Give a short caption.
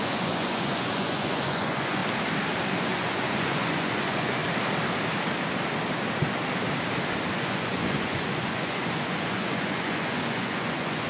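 Steady rush of a flooding creek, its high, fast brown water churning past.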